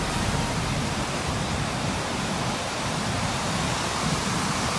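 Ocean surf breaking on the shore, heard as a steady wash of noise.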